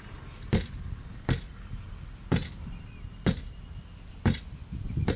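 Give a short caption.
Hammer blows on a tractor front tyre fitted to its steel rim.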